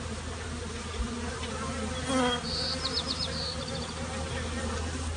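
Honeybees buzzing at the entrance of a Warre hive, a faint steady hum, with a short high trill about halfway through.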